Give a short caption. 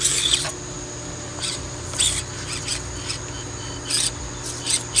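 Axial SCX24 micro RC crawler's small electric motor and drivetrain gears whining in irregular, high-pitched spurts as it is throttled over rocks and logs.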